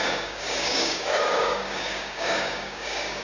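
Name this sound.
breathing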